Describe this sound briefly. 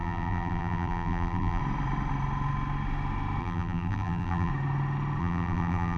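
Mercedes-Benz Vito van's engine running steadily while driving, with road noise.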